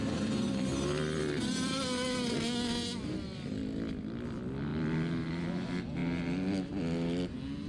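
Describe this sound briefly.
Several dirt bike engines revving and shifting on the track, their pitches rising and falling and overlapping.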